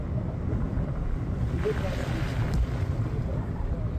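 A vehicle driving along a mountain road: a steady low rumble of engine and tyres, with a rush of hissing noise swelling for about a second and a half in the middle and one short sharp click near the end of it.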